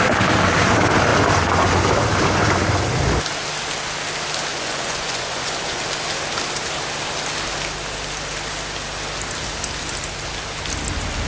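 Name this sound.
rain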